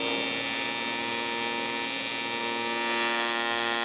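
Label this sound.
lathe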